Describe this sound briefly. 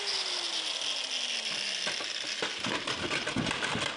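Angle grinder cutting through a scooter's rusted exhaust pipe, its motor note wavering under load.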